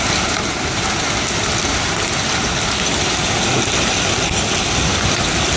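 Hail and rain pouring down in a steady rush, with scattered sharp clicks of hailstones striking.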